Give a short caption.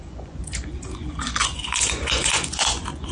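A thin Lay's potato chip being bitten and chewed.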